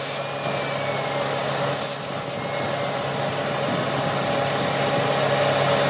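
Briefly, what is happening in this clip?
MIG welding with .035 ER70S-6 solid steel wire from a Miller Multimatic 220 AC/DC: the steady crackling sizzle of the arc as a bead is laid, joining a new pintle hitch to a thin-walled steel trailer tongue tube.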